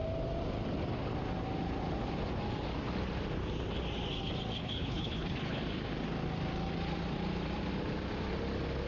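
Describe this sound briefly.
Go-kart engine running at race pace, its pitch climbing and falling again and again as the kart accelerates out of corners and slows into them, over a steady rush of noise.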